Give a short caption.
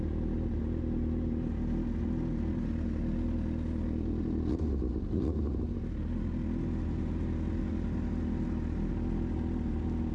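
Kawasaki Z750's inline-four engine with an SC-Project aftermarket exhaust, running at low, steady revs.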